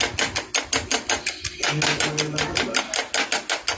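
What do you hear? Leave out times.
Eggs being beaten by hand in a glass bowl.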